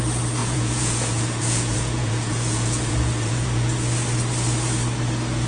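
Steady low mechanical hum with a pitched drone, with faint rustling of kitchen handling over it.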